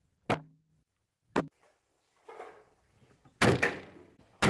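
Horton Summit 150 crossbow being fired: a sharp snap about half a second in and a smaller one a second later, then two much louder snaps near the end, each with a short rattling tail.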